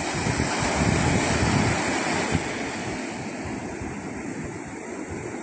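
Ocean surf breaking and washing onto a sandy beach: a continuous rushing wash that swells louder about half a second in and eases off again. Wind buffets the microphone underneath.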